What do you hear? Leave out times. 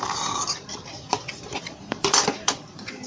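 Steel kitchen bowls and fresh green peas being handled.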